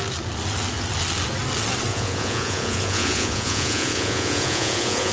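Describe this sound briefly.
Demolition derby cars' engines revving up and down, several at a time, over a continuous low rumble.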